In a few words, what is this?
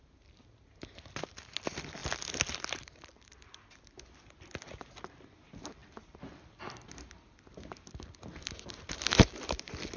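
paper bag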